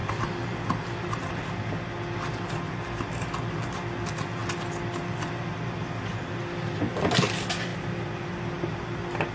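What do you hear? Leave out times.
A steady, low electrical hum of a kitchen appliance, with a few sharp clicks and knocks of a kitchen knife against a plastic cutting board while a red bell pepper is cored and its ribs are cut out.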